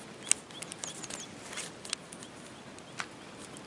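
Outdoor background: a steady hiss with a faint bird chirping in short, evenly spaced notes, and several sharp clicks scattered through, the loudest about half a second in.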